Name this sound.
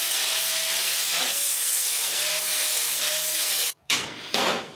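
metal grinding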